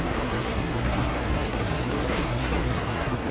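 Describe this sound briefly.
Wind noise on a helmet camera over a 2015 Honda Grom's 125 cc single-cylinder engine with a Pro Circuit aftermarket exhaust, running at a steady road speed.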